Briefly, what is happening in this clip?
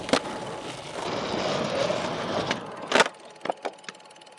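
Raw street sound with a vehicle running, broken by a few sharp knocks.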